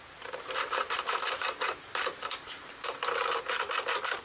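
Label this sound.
ratchet wrench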